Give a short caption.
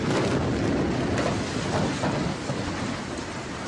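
Building implosion: a rapid string of demolition charges cracking, running into the rumble of the structure collapsing.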